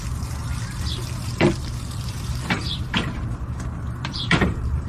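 A few sharp knocks and clatters, the loudest about one and a half seconds in, as small potted succulents are handled and set on wire shelving, over a steady low hum.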